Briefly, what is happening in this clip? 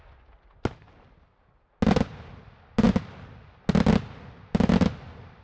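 Daytime fireworks display.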